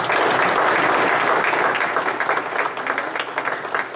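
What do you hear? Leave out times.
Audience applauding.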